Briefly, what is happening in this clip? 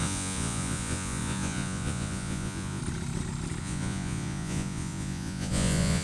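Trials motorcycle engine idling.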